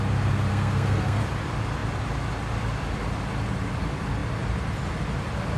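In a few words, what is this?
truck engine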